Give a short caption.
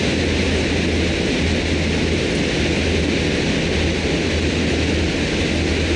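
A MerCruiser 7.4 L inboard engine drones steadily at slow cruise, under a steady rushing noise of wind and water at the bow.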